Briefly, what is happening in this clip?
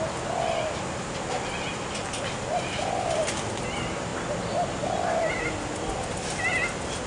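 Birds calling in the background.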